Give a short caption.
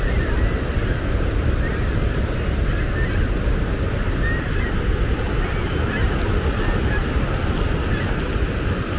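Steady wind rush and rolling rumble from a moving bicycle, with faint short honking calls repeating at irregular intervals through it.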